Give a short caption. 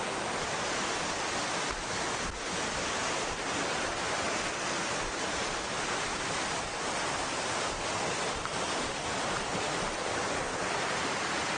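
Steady rushing noise of a mountain bike being ridden on a trail: wind on the camera microphone and tyre noise.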